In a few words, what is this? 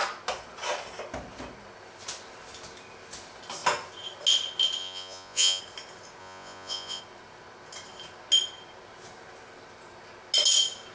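hand mixer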